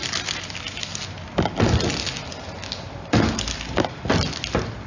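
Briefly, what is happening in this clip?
A rolling pin rolled back and forth over greaseproof paper on a stainless steel worktop, flattening butter. Irregular knocks as the pin is pressed and set down, with paper crinkling.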